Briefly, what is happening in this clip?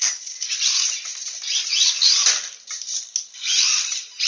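Losi Micro Desert Truck's small brushed electric motor and gears whining in short throttle bursts, the pitch rising and falling. A few sharp knocks come as the little truck hits the wooden ramp and tile floor.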